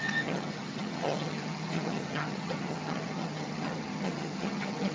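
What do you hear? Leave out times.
Crawler-mounted pile-driving rig driving a timber pile into the ground.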